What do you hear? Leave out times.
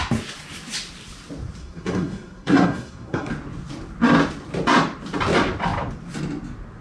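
Irregular knocks, rustles and scrapes of hands handling a car's wheel and tyre and reaching into the wheel arch.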